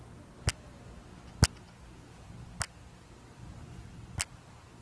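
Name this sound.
click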